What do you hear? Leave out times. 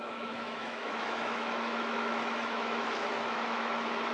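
Running noise of a JR 205-series electric train: a steady hum from the traction motors, with a tone creeping slightly up in pitch as it gathers speed, over the rumble of wheels on the rails.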